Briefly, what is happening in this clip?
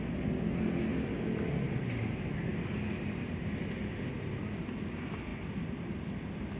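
A Honda Brio Satya hatchback rolling slowly over brick paving blocks, its engine running under a steady rumble of tyres on the pavers.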